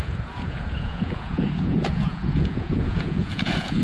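Wind rumbling on the microphone, a steady low buffeting, with a faint tap about two seconds in.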